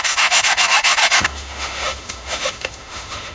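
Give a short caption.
Green abrasive pad scrubbed back and forth in fast, even strokes on the cylinder head's water pump mounting face, cleaning it to a good sealing surface for the new pump.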